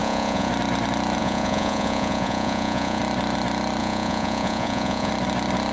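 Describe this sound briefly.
Mall Model 8 two-man chainsaw's petrol engine running steadily as the saw cuts through a large log. Its note wavers briefly a few times.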